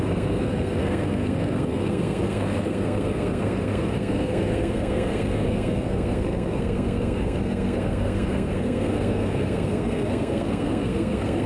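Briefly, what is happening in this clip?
ATV engine running under way on a dirt road, close to the microphone.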